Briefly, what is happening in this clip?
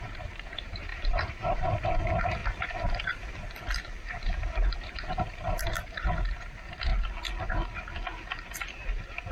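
Footsteps crunching on packed snow: an irregular series of soft crunches and clicks.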